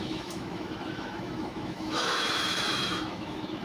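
A man's audible breath, about a second long, picked up close by a lapel microphone, about two seconds in, over a faint steady room hum.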